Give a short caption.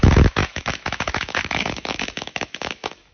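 A string of firecrackers going off.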